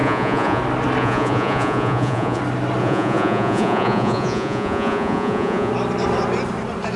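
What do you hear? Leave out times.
A steady droning hum made of several tones together.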